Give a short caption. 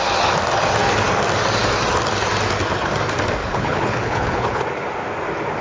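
HO scale model train running on the layout track.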